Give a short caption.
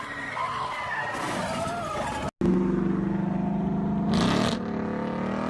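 Ford Mustang's engine revving hard as the car pulls away, its pitch climbing.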